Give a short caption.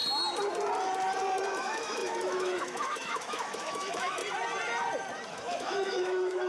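Many voices shouting and cheering over one another, with held, chant-like calls.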